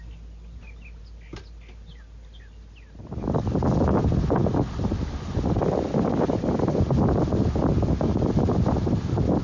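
Wind buffeting the microphone of a camera on a moving boat, loud and gusty, starting suddenly about three seconds in. Before that there is only a low steady hum and a few faint chirps.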